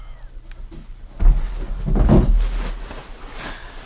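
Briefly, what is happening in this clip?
Plastic bubble wrap crinkling and rustling continuously as it is handled and unwound in layers, with louder bursts of crackling and tearing now and then.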